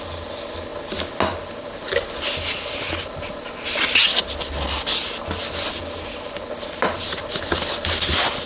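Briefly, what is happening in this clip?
Hands handling and turning a plastic engine-oil bottle: scattered scrapes and rustles of fingers on the plastic, with a few sharp clicks.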